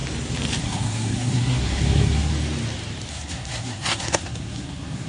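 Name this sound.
vehicle engine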